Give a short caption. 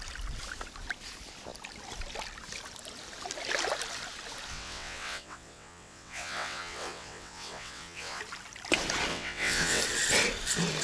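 River water sloshing and lapping.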